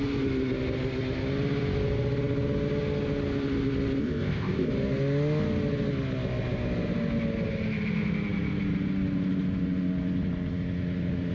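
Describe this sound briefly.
Ski-Doo Summit 800 snowmobile's two-stroke engine under way, revving up and down in quick swells as the throttle is worked.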